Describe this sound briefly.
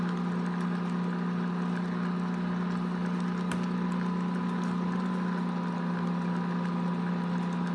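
Ankarsrum stand mixer motor running steadily while creaming butter and powdered sugar in its plastic bowl, a low even hum.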